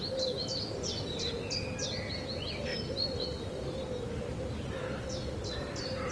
Rue Keyenbempt, Uccle, Belgique - finally peace 2